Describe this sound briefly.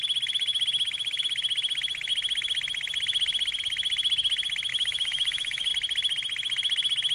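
Domestic canary singing long, very fast rolling trills.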